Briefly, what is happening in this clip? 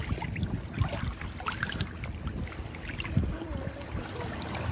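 Shallow seawater lapping and swirling over a sandy, pebbly shore, with small splashes and a continuous low rumble.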